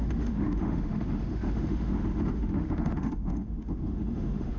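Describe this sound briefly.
Road traffic on a busy city street heard from a moving bicycle, under a loud, steady low rumble of wind on the bike-mounted camera's microphone, with scattered short knocks and rattles.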